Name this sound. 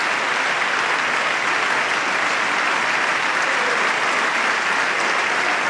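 applause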